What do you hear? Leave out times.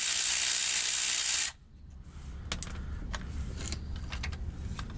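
Cordless power ratchet with a half-inch socket spinning out the bolts of a rear differential cover.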